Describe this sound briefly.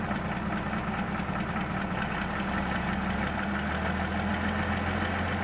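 Caterpillar 3116 six-cylinder diesel engine of a 1994 Chevrolet Kodiak rollback truck idling steadily.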